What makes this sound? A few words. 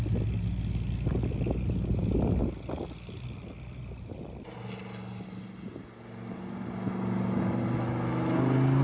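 car engine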